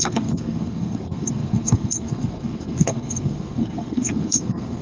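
Trading cards in clear plastic holders being shuffled and sorted in the hand: scattered light clicks and taps, the sharpest one a little past four seconds in.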